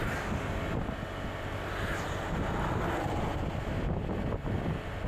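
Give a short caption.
Wind buffeting the microphone of a moving motorcycle, over the motorcycle's engine and road noise.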